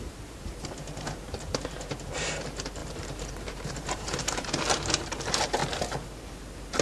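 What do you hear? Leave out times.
Rats scrabbling and digging about in paper cage bedding: irregular bursts of rustling and crackling with quieter stretches between.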